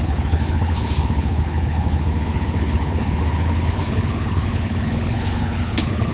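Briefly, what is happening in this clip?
Steady low rumble of an engine running, with a few faint clicks.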